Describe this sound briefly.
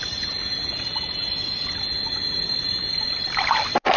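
Stream water sloshing and splashing as an iron bar is worked into the gravel bed and sediment is scooped up by hand.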